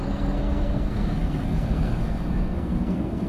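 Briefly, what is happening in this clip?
Cadillac ATS-V's 3.6-liter twin-turbo V6, fitted with an aftermarket downpipe, under hard acceleration on track.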